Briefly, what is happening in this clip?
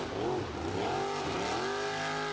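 Unlimited-class Formula Offroad buggy's engine revving hard in rapid rises and falls as it climbs a steep sand slope.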